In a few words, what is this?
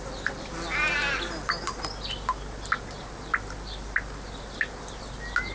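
dripping water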